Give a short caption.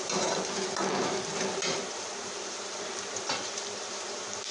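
A steel ladle stirring and scraping chopped onions frying in oil in a steel kadhai, with the oil sizzling.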